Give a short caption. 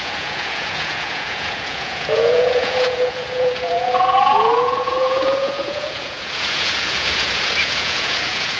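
Steady rain, an even hiss throughout.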